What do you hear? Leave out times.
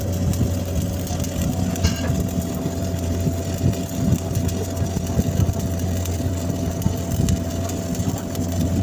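Shielded metal arc (stick) welding arc crackling steadily while laying the capping pass on a 10-inch carbon steel pipe, over a steady low engine-like hum of running machinery.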